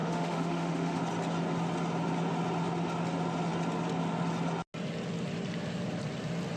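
Large lathe running steadily as a trepanning tool cuts through Inconel 718 under flood coolant: a continuous mechanical drone with a steady hum, in the final stage of the cut just before breakthrough. The sound drops out for an instant about five seconds in.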